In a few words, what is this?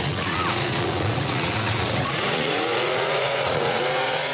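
car engine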